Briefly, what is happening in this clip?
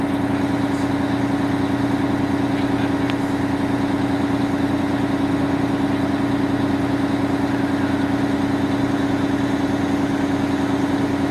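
Fire engine's diesel engine idling with a steady drone.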